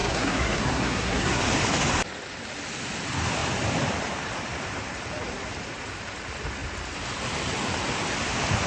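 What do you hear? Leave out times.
Sea surf washing onto the beach.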